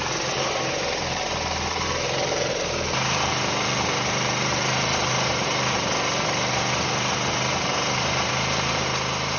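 The restored LT5000 portable generator's four-stroke gasoline engine running at a steady speed, an even hum whose tone shifts slightly about three seconds in.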